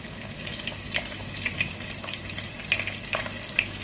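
Chunks of pork sausage frying in oil in a pan: a steady low sizzle with scattered small crackles and pops.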